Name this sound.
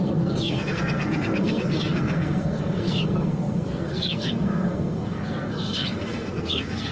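bird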